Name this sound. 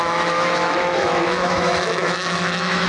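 race car engine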